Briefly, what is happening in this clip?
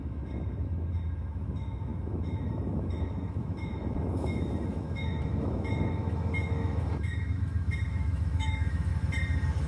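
Amtrak passenger train arriving.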